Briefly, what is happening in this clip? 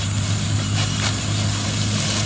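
A steady low mechanical hum, like a distant engine running, with a faint high hiss.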